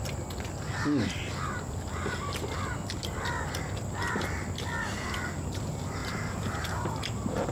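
Birds calling over and over, with light clicks and taps from eating by hand off plates. About half a second in there is a short, loud, falling voice-like sound.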